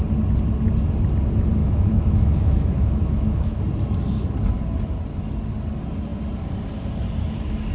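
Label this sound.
car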